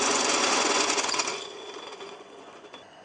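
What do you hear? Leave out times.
A step drill bit in a powered spindle cutting through a metal tube: a few short clicks and knocks.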